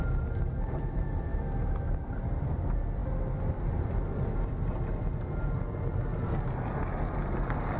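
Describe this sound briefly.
Car driving on a gravel dirt road, heard inside the cabin: a steady low rumble of tyres and road noise.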